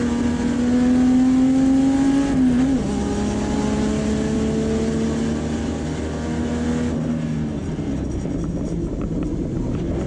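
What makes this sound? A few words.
race car engine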